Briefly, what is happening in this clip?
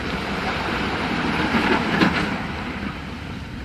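Heavy earthmoving machinery working: a diesel engine runs steadily.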